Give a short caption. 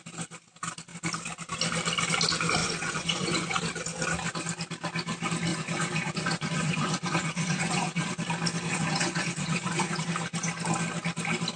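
Aquarium running: water churning and bubbling over a steady low hum from the tank's pump.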